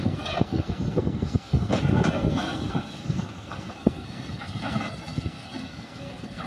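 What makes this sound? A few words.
excavator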